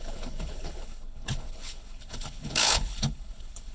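A car's engine idling, heard from inside the cabin, with a few light knocks and one short, loud bang about three seconds in.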